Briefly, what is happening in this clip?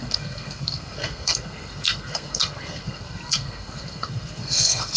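Close-up mouth sounds of a person chewing food: irregular wet clicks and lip smacks.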